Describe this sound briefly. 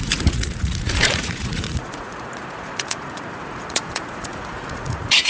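Irregular crunching, rustling and knocking, like footsteps on dry ground and snow and gear being handled, with low rumbles on the microphone at times.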